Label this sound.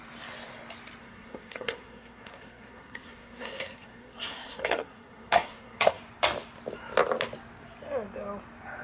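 coconut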